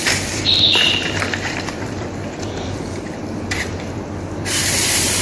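Hot water being poured into a cup of instant ramyeon: a rushing, splashing hiss, loudest in the last second or two, over a steady low hum.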